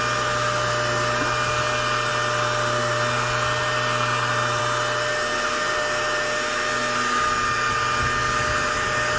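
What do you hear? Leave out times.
Small random orbital sander running with its dust-extraction hose drawing air while sanding plastic spoiler parts: a steady motor whir with air rush.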